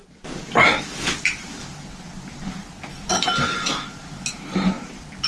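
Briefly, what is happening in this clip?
Tableware being handled: a handful of short, light clinks and knocks of chopsticks against a small bowl.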